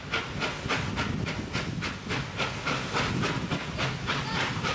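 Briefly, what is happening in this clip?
Norfolk and Western 611, a J-class 4-8-4 steam locomotive, approaching under power.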